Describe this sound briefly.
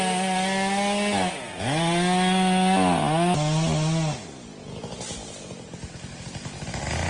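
Two-stroke chainsaws, a Stihl among them, cutting through fallen tree trunks and limbs. The engine note climbs to a steady high pitch under throttle and drops back again, many times over.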